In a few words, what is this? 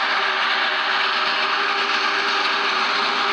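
steam locomotive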